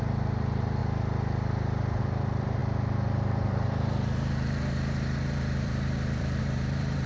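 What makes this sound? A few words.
lawn tractor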